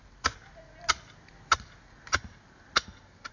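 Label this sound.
axe on stone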